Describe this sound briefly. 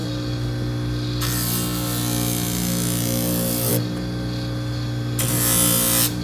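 Motor-driven edge trimmer on a cobbler's finishing machine, running with a steady hum.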